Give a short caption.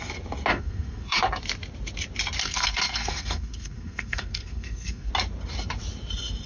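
Dyed gym chalk blocks being broken and crushed by hand: irregular sharp cracks and crunches.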